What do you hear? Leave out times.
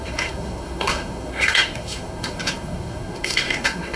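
Small hard merchandise pieces being handled on a desk: scattered light clicks and taps.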